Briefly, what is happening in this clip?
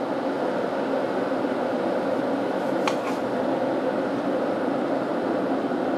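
A steady machine-like hum with a few sharp clicks and knocks, about four in all.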